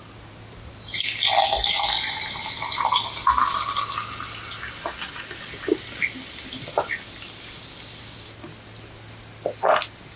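Close-miked mouth sounds of eating a spoonful of ice cream cake: a dense wet crackle for several seconds that fades, then a few scattered clicks and a sharper click near the end.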